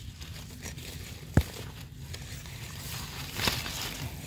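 Hands rustling through leaf litter and soil while picking termite mushrooms: soft crinkling and scraping, with one sharp click about one and a half seconds in and a slightly louder rustle near the end.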